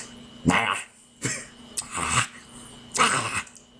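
A person making a string of short, rough cough-like throat noises, about five in four seconds with short pauses between.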